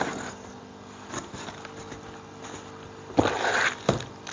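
Unboxing handling noise: light taps and knocks of wooden slats, then a louder scraping rustle of the cardboard box being shifted about three and a half seconds in, followed by a single knock.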